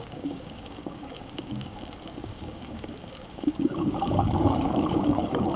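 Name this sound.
scuba bubbles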